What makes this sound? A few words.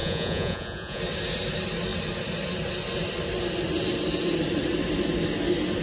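jet aircraft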